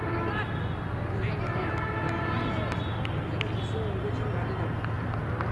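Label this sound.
cricket ball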